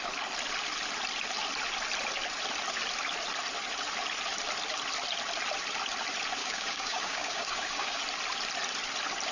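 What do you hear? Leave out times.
Steady rushing water like a flowing stream, an even hiss with no breaks or changes.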